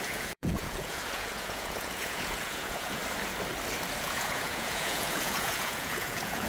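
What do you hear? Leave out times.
Gale-force wind and waves breaking on a rocky sea-loch shore, with wind buffeting the microphone.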